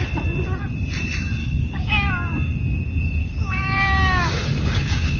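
Domestic cat meowing twice, each meow falling in pitch: a short one about two seconds in, then a longer one about three and a half seconds in.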